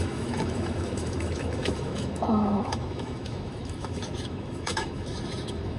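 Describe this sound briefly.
Knife and fork scraping and clinking against a ceramic plate while sawing through a grilled pork belly, with a handful of sharp clinks spread through.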